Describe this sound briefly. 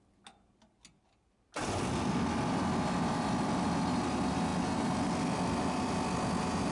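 Refrigeration condensing unit with a Copeland compressor running during pump-down.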